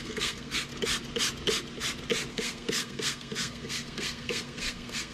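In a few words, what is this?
scratching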